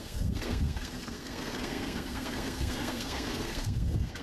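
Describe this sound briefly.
Mountain bike rolling fast down a dirt trail: steady tyre and drivetrain noise from the bike, with gusts of wind buffeting the microphone in several low thuds.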